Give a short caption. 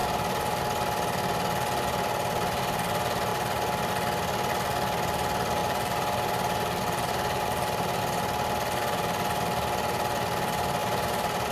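Home-movie film projector running, its motor and film mechanism giving a steady mechanical whir with a constant hum.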